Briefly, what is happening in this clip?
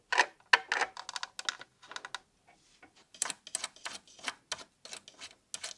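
Small hand tools and metal parts being handled on an amplifier chassis.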